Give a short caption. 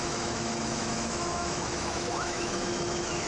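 Multicam 304 M Series CNC router running: the spindle spinning and the gantry moving the head over a sheet on the table, a steady machine whine and hiss whose hum tones change as the axes move, with a couple of brief louder blips.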